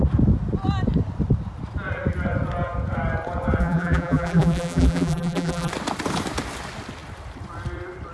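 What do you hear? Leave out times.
Hoofbeats of horses galloping over turf on a cross-country course.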